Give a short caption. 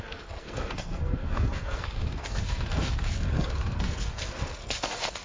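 Wind and handling noise rumbling on a body-worn camera's microphone, with scattered clicks and rustling.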